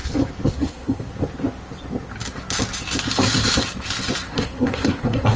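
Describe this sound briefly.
Banana-leaf parcels rustling and scraping as they are laid one by one in a hot pan.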